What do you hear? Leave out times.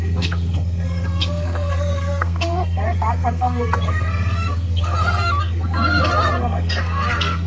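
A flock of chickens and roosters clucking and calling, over a steady low hum.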